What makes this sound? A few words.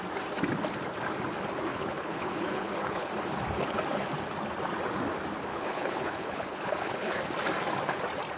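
ocean waves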